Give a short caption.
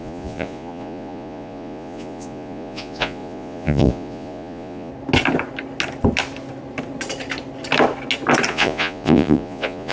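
Scattered knocks and clicks of a laptop power adapter, its cable and a pair of wire cutters being handled and set down on a table.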